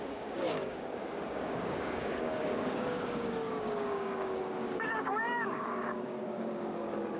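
NASCAR stock car V8 engines on the race broadcast, their pitch sliding slowly downward as the cars slow under a caution at the finish. A brief voice cuts in about four and a half seconds in.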